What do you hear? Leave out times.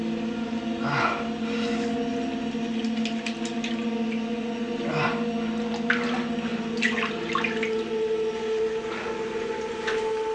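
Tap running into a filled bathroom sink, with hands splashing and rubbing in the water in irregular strokes. A steady, sustained humming tone sounds underneath throughout.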